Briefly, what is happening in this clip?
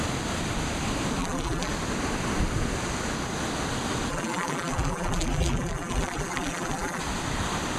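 Creek in flood: fast, churning floodwater rushing past in a loud, steady wash of noise, with wind buffeting the microphone.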